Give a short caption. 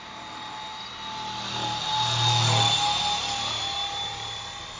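Helicopter flying past.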